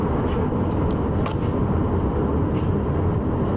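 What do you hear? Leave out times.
Steady road noise inside a moving car on a highway: tyre and engine rumble.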